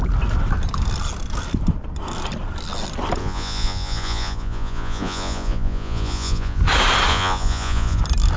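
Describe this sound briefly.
Fishing reel being cranked with a ratcheting, clicking mechanical sound while a hooked yellowfin tuna is reeled in, over steady wind and water rumble.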